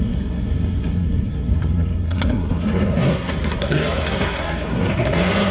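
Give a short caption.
1977 Yamaha DT100's 100cc two-stroke single-cylinder engine running again after stalling.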